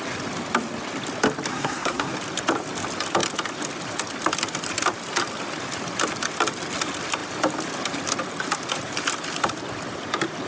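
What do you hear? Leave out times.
River water rushing through an aluminium gold sluice box, with gravel and small stones poured from a bucket clattering and ticking against the metal as they wash down the riffles. The clatter comes in dense runs between steadier stretches of flowing water.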